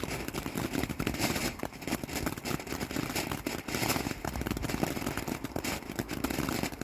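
Lesli 'Joystick' stick fountain burning: a steady rushing hiss of spark spray, studded with many sharp crackles. It dies away just before the end.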